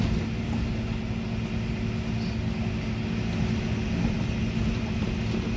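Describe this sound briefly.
MAN NL223 city bus's MAN D0826 diesel engine with ZF 5HP-500 automatic gearbox, heard from inside the bus while cruising steadily, with tyre and road noise.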